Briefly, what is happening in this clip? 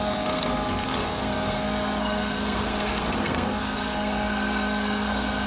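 Lifeboat davit winch's electric motor running steadily, hoisting an enclosed lifeboat on its falls: a loud, even mechanical hum and whine.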